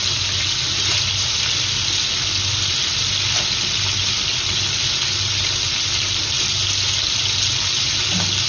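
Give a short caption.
Cubed red meat sizzling in oil in a frying pan, a steady hiss over a low hum.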